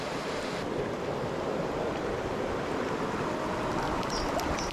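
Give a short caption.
Shallow creek water running steadily over rocks.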